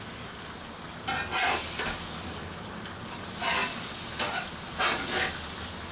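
Steaks sizzling on a hot grill, with about four short, louder bursts of sizzle and metal spatula scraping as each steak is lifted off the grill bars and set back down turned 45 degrees.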